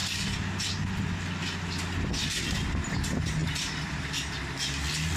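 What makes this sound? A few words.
heavy machinery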